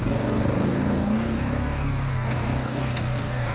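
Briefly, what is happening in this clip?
Honda Rancher 420 ATV's single-cylinder four-stroke engine running while the quad drives through grass and mud.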